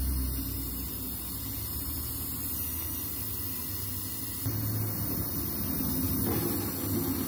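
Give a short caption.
Oxy-fuel brazing torch flame burning steadily on an aluminium refrigerator evaporator tube, a continuous rushing sound while a puncture is brazed.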